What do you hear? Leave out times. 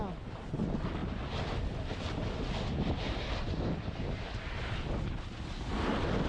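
Wind rushing over an action-camera microphone during a downhill snowboard run, with the board sliding and scraping over packed snow.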